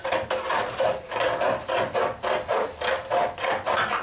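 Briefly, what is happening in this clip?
Hand tin snips cutting sheet metal along a curved marked line: rapid, repeated crunching strokes of the blades through the metal.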